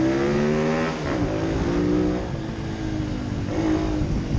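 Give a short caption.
Small single-cylinder pit bike engine being ridden hard.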